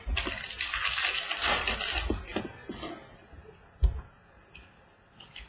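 Crinkling and rustling of trading-card packs and cards being handled on a tabletop for about two seconds, then a single knock about three and a half seconds in and a few faint ticks.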